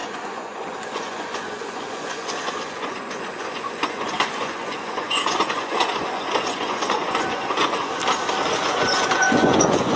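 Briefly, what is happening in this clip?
Small steam locomotive and its carriages approaching, growing steadily louder, with a steam hiss.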